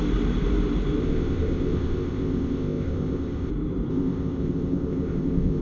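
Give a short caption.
2015 Porsche Boxster's flat-six engine pulling hard at high track speed, heard inside the cabin with road and wind noise.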